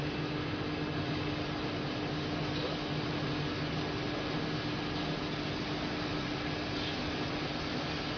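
High-frequency spiral fin tube welding machine running: a steady, even drone with a constant hum.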